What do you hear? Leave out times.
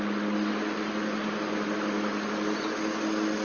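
Steady background hum with an even hiss over it, picked up by an outdoor microphone; the eagle makes no call.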